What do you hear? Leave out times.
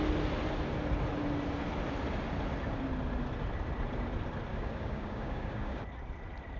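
Heavy truck engine running steadily, a low rumble.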